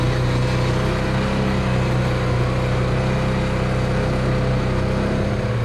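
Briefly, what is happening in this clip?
Polaris Ranger 570 UTV's single-cylinder engine running at a steady speed while it drags a landscape rake over tilled soil.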